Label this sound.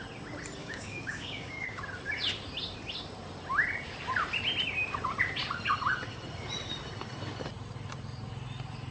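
bird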